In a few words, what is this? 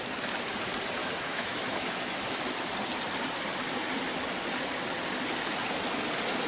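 stream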